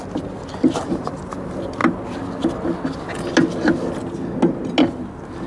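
Scattered sharp clicks and knocks of a spin-on hydraulic case drain filter being threaded by hand onto its filter head on an excavator, with about five louder knocks.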